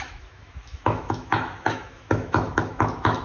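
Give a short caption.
A broad cleaver chopping on a wooden chopping board, mincing raw fish into paste for fish cakes.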